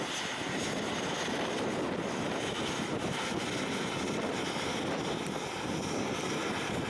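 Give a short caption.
Boeing 737-700 airliner's twin CFM56-7B jet engines at taxi power as it rolls along the taxiway after landing: a loud, steady jet rumble and hiss.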